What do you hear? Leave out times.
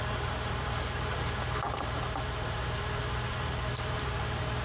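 Steady low background hum.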